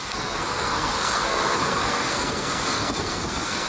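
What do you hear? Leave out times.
Twin-engine Boeing 737 jet airliners on final approach, engines running loud overhead, with a thin whine that slides down in pitch as one passes. Wind buffets the microphone.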